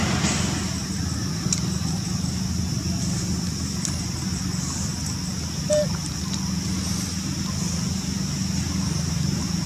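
Steady outdoor background: a low rumble with a steady high-pitched hiss above it, and one brief short squeak about five and a half seconds in.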